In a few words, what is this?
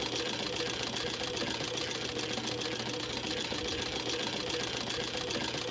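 sewing machine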